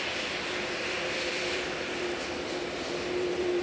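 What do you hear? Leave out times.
Boeing 787-8 Dreamliner's GEnx-1B turbofan engines running at taxi idle.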